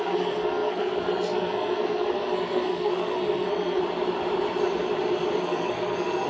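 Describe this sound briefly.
Cincinnati Toolmaster 1C milling machine running with its spindle turning, drilling a hole through a thin metal plate with a twist drill. It makes a steady mechanical hum with a constant high whine over it.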